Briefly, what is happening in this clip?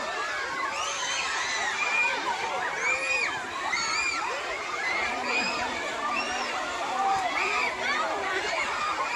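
A large crowd of children shouting and calling over one another without a break, with water splashing as they wade in a shallow muddy pond.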